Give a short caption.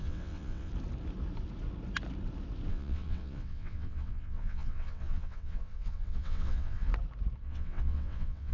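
Wind buffeting the microphone: a loud, uneven low rumble.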